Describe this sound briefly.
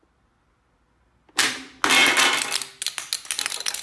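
Plastic swords clicking into the slots of a Minions pop-up barrel game.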